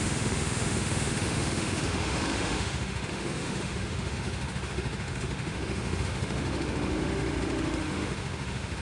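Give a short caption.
Several go-kart engines running as a line of karts moves through a corner.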